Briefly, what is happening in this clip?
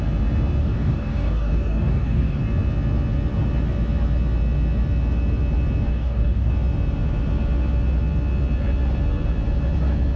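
Airbus A320-family jet's CFM56 turbofan engines at takeoff thrust during the takeoff roll and liftoff, heard inside the cabin just ahead of the engine. A deep steady rumble runs under a cluster of steady fan buzzsaw tones.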